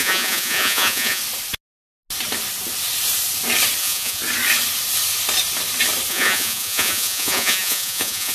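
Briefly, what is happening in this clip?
Shallots, tomatoes and green chillies sizzling in oil in a clay pot while a metal spatula stirs and scrapes them in repeated strokes.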